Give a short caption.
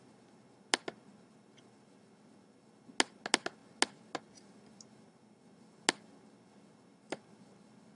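About fifteen sharp computer mouse clicks, scattered singly and in quick runs of two to four, over faint room hiss.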